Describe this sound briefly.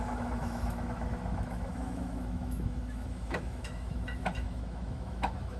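Cat 308 mini excavator's diesel engine running steadily.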